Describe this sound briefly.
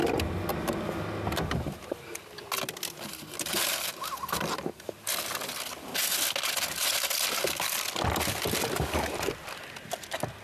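Car engine running.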